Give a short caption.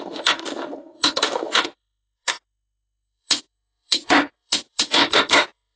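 Small magnetic balls clicking sharply as they snap together one by one.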